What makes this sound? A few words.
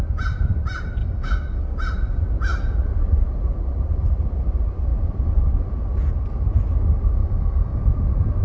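crow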